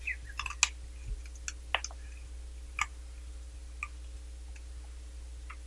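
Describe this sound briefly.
A Welsh corgi eating raw cabbage leaves off a plate: scattered crisp crunches and clicks of chewing.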